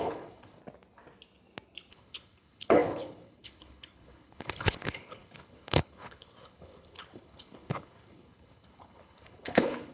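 A person eating by hand close to the microphone: a few loud slurps of thin curry broth, with lip smacks and short chewing clicks between them.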